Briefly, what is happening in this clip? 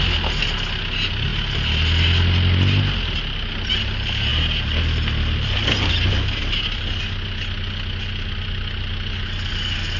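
Engine of a Nissan 4x4 pickup truck running at low speed, its pitch rising and falling again and again as it is given gas to crawl over loose river stones. A steady high-pitched hum sits behind it throughout.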